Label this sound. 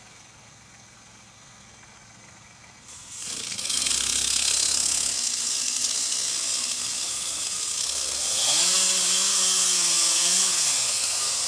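chainsaw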